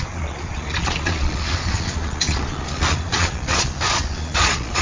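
Aerosol avocado-oil spray can giving a run of short, faint hisses as oil is sprayed onto raw turkey breast.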